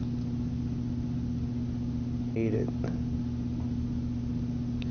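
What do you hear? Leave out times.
A steady low hum of room noise.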